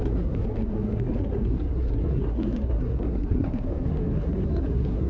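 Thunderstorm: a steady low rumble of thunder with rain, and scattered drops ticking on top.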